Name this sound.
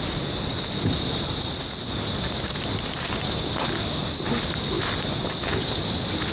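insects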